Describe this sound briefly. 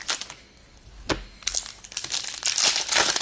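Foil trading-card pack wrappers being torn open and crinkled by hand.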